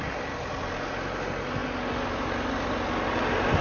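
A tractor's engine running steadily, with a single light knock near the end.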